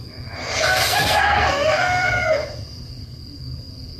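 A rooster crowing once, a single drawn-out call of about two seconds that starts just under a second in and falls slightly at the end.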